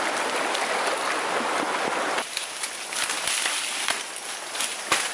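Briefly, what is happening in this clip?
Jungle stream rushing over rocks, a steady loud hiss of running water.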